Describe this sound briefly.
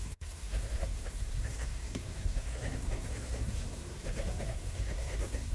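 Leonardo Furore fountain pen's 1.1 mm Jowo stub nib writing a sentence on paper.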